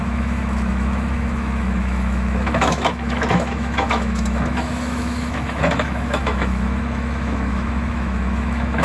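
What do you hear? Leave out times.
JCB 3DX backhoe loader's diesel engine running steadily under load as the backhoe digs.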